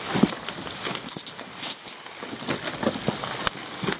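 Footsteps crunching through wet leaves and brush: irregular crackles and snaps of differing loudness, over the hiss and patter of rain.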